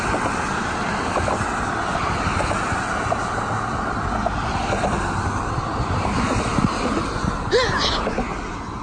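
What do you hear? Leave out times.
Road traffic on a highway bridge: a steady rush of tyres and engines as cars and trucks pass close by.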